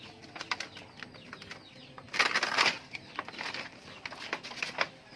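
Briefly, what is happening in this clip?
Knife hacking and tearing through the fibrous, juicy stalk of a banana plant, in several bursts of rapid crunchy crackling.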